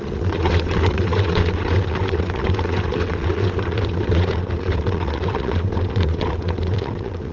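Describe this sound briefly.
Bicycle ridden fast over snowy forest trails: a constant rush of wind on the microphone and tyre noise, with frequent small clicks and rattles from the bike over the bumps.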